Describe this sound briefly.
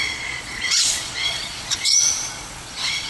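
Birds calling: a run of short repeated chirps.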